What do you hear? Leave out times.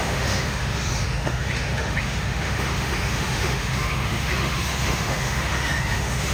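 Electric RC buggies racing on a dirt track: a faint whine of motors and drivetrains with tyre noise over a steady low rumble of wind on the microphone.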